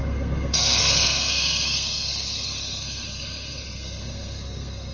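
Air-ride suspension on a Chevy S10 pickup dumping air: a loud hiss of air venting from the air bags through the valve manifold starts suddenly about a second in, then slowly fades as the truck lowers to lay out on the ground.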